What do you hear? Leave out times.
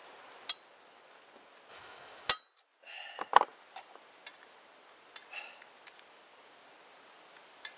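Hammer driving a cold chisel through metal to cut out a knife blade blank.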